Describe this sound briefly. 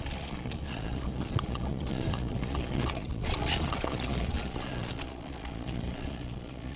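Mountain bike descending a dirt trail at speed: a steady rush of wind and tyre rumble, with frequent rattles and knocks from the bike over bumps.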